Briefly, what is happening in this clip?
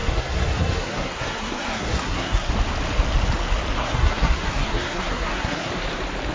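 A small mountain stream rushing steadily over little cascades.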